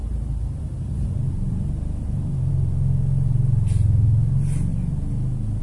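A low engine-like rumble that swells to its loudest about four seconds in and then eases off, with two short hissy clicks near the peak.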